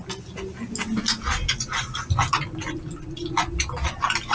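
Chopsticks clicking and tapping against plastic takeout food containers while eating: irregular light clicks, a few to several a second.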